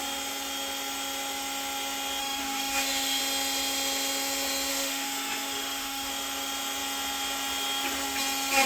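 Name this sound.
CNC mill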